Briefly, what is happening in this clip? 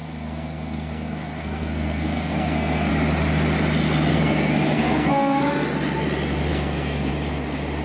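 Passenger express behind an electric locomotive running through a station.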